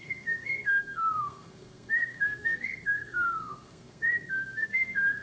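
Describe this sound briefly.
A person whistling a short tune in three phrases, each stepping down in pitch and ending with a downward slide; the last phrase ends on a long steady held note.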